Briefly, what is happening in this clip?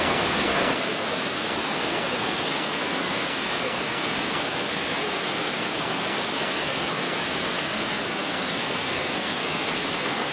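Shiraito Falls, a waterfall of many thin strands and a main fall plunging into a pool, rushing steadily with a dense, even roar of falling water.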